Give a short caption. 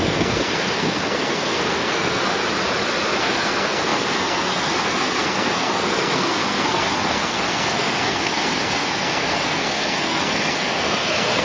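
Floodwater pouring over the crest of a concrete dam weir and splashing into the water below.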